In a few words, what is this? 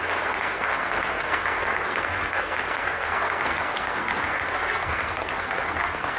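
audience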